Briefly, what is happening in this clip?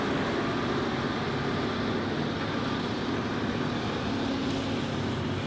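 John Deere 9330 articulated four-wheel-drive tractor, six-cylinder diesel, running steadily under heavy load while pulling a seven-shank subsoiler deep through the ground.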